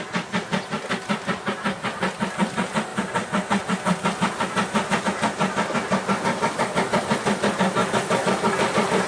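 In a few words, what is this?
steam train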